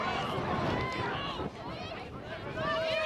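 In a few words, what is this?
voices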